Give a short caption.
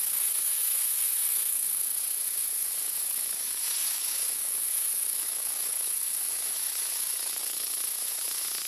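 Ultrasonic vibrating sieve machine running: a steady rattling machine noise with a constant high-pitched hiss on top.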